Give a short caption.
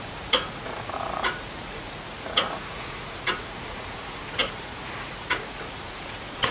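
A 1690 William Clement 30-hour longcase clock with an anchor escapement, ticking.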